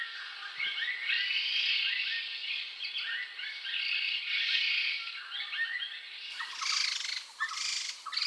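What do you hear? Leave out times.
Laughingthrush (khướu đầu xám) singing: a dense run of overlapping chattering calls.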